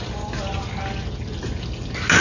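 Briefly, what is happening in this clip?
A spoon stirring a curry in a cooking pot, knocking against the pan now and then.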